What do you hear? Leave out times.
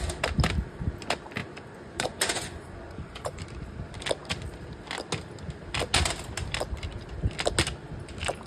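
Quick, irregular clicking and clattering of small hard parts: nail polish brush caps and bottles being handled on the production line.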